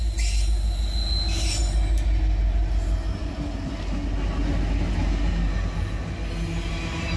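An EMD SD70 and a GE C30 diesel locomotive at the head of a freight train pass close by, their engines running with a loud, heavy low rumble under the noise of steel wheels on the rails. There are brief high hissing flares in the first two seconds, and a steady low hum sets in after about five seconds as the second locomotive goes by.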